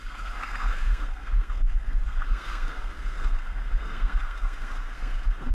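Wind noise on the microphone: irregular low rumbling under a steady hiss.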